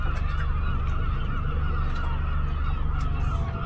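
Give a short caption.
Small boat's outboard motor idling steadily: a low hum with a thin wavering whine above it, and a few light clicks over it.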